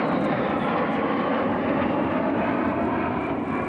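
A pair of Sukhoi Su-22 fighter-bombers passing overhead: loud jet engine noise with a faint whine sliding slowly down in pitch, easing off as the jets fly away.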